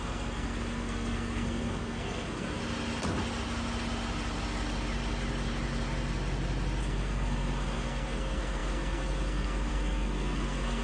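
A Jeep Grand Cherokee SRT8's door shut once with a single sharp thump about three seconds in, over a steady low hum.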